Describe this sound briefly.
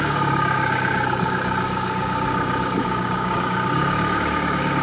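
Car engine idling and pulling at low revs as the car creeps slowly, with the engine note shifting several times.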